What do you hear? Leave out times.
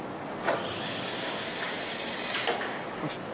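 Electric screwdriver driving fairing screws.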